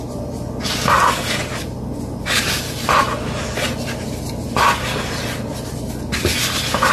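Wooden spoon scraping and stirring through flour and wet batter in a mixing bowl: repeated rubbing strokes, roughly one every second or two, as the flour is folded in.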